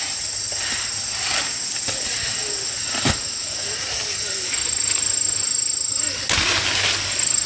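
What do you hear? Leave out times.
Steady high-pitched chorus of insects.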